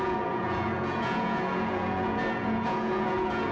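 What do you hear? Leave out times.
Large swinging church bells, the Stephanus bell among them, ringing close up in the belfry: a steady stream of overlapping clapper strikes over a lasting hum. The sound is muffled by sound damping on the recording.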